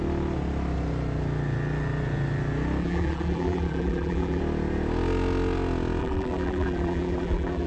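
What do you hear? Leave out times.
Arctic Cat Wildcat 1000X side-by-side's engine running under load in the dunes, its pitch shifting up and down a few times as the throttle changes.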